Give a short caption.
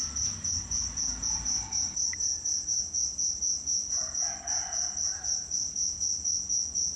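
Insects chirring steadily in a high, fast-pulsing chorus.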